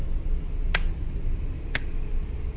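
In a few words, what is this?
relay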